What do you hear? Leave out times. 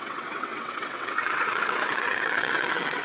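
Bachmann Class 37 model locomotive's Loksound 4 sound decoder playing an SWD Class 37 diesel engine sound through a small EM1 speaker in the fuel tanks.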